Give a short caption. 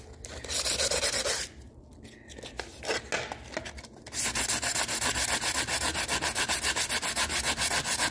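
Hand sanding an aluminum car seat molding: sandpaper on a small wooden block rubbed rapidly back and forth over the metal.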